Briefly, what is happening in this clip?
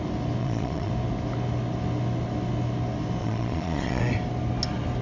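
Steady low mechanical hum of running machinery.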